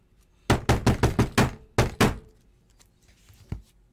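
Hard plastic card holders clacking against each other as a stack of cased trading cards is gathered and squared up: a quick run of about nine sharp clacks, then two more.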